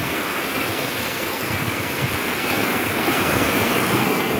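Sea surf breaking and washing up a beach: a steady rushing wash, with wind buffeting the phone's microphone.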